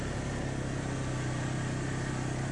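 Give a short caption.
ATV engine running steadily as it is ridden along a dirt trail, heard from the machine itself, with little change in engine speed.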